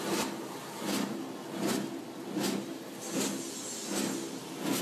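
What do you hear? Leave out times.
Small copper wire granulator running.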